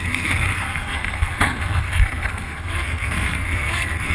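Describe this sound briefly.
Wind rumbling on the microphone of a camera held out of a moving car's window, over road noise.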